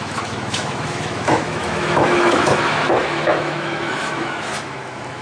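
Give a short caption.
A large knife knocking and scraping on a wooden chopping block while mahi-mahi is cut and handled: irregular sharp knocks.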